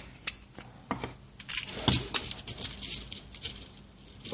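Metal safety pins rattling and clicking in a small clear plastic box as fingers pick one out: a string of irregular light clicks, busiest about two seconds in.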